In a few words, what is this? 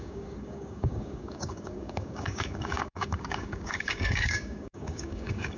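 paper tearing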